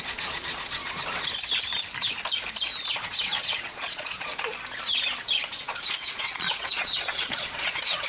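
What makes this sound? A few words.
animal chirps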